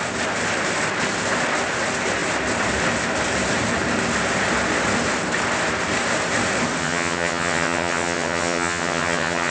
Sound effects > Other
Heavy Rain on Tinroof
This sound was recorded from Oppo F15
rain, raindrops, roof